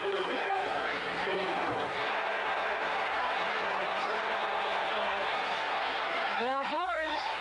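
Steady crowd noise in a basketball arena, with a basketball bouncing on the hardwood court during play.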